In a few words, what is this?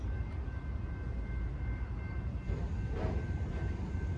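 freight train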